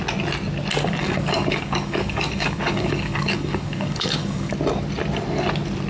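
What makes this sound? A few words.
chewing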